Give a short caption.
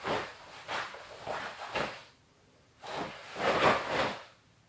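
A karateka's forceful breaths and the swish of his gi with each block and punch of a kata.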